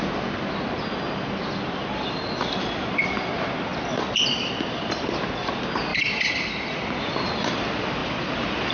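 Tennis ball being struck and bouncing on the court: a series of sharp pops about a second apart, with short high squeaks among them, over steady outdoor background noise.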